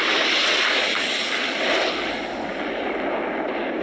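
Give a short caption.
Baking soda and vinegar foam fizzing.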